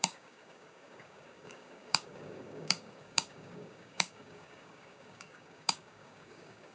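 A two-way rocker switch on a homemade remote control clicked over and over, six sharp clicks at uneven gaps with a faint tick between two of them, starting and stopping a nixie-tube stopwatch.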